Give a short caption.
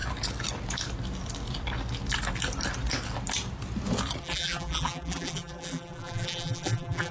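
Chewing and biting on soft-shelled turtle meat gnawed off small bones, with irregular sharp, wet mouth clicks and smacks.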